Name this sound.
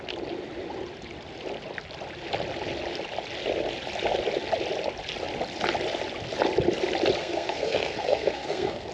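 water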